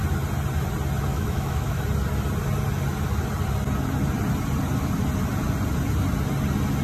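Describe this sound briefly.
Cessna 152's four-cylinder Lycoming engine and propeller droning steadily in cruise flight, heard inside the cabin.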